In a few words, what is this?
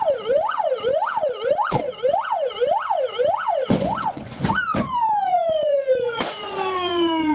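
police siren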